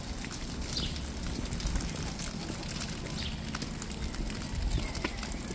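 Street ambience while walking in the rain: a steady hiss of rain with scattered light taps and the walker's footsteps, and a couple of short high chirps, about a second in and again past the middle.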